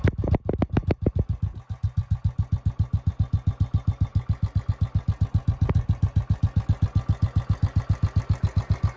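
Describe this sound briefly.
2014 Royal Enfield Classic 350 BS3's single-cylinder engine idling through its stock silencer, with an even, slow thump of exhaust pulses.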